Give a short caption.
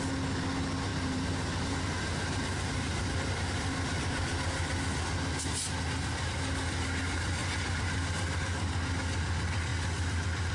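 Amtrak passenger train's diesel locomotives running as they pull away, with a steady low engine drone.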